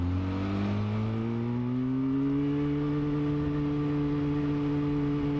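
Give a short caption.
Motorcycle engine pulling up a hill.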